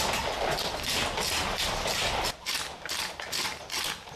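Cleaver scraping the scales off a large carp, a rhythmic rasping of about two to three strokes a second.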